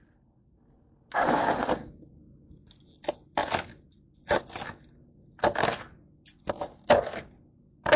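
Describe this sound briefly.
Crisp green cabbage leaves being snapped and torn off the head and handled: a string of short, irregular cracks and crunches.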